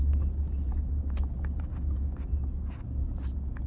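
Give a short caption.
Low, steady rumble of a car driving slowly, heard from inside the cabin.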